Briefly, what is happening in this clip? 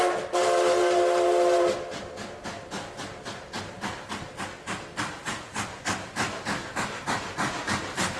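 Narrow-gauge steam locomotive working: one long blast on a chime whistle of several notes.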